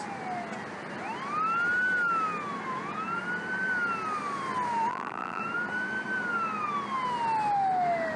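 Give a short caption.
Fire engine siren wailing in repeated cycles, each a quick rise in pitch and a slow fall, restarted at uneven intervals.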